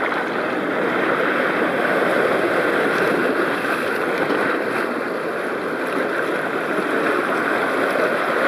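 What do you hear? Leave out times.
Fast-flowing water in a wild-water slide channel, rushing and splashing right at a camera held at the water surface: a steady, loud churning.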